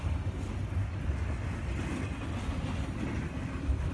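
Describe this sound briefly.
Double-stack intermodal freight train's container-laden well cars rolling past at speed: a steady, loud rumble of steel wheels on rail, with short high-pitched bursts several times.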